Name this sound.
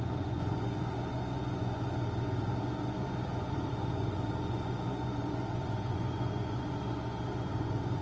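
washing machine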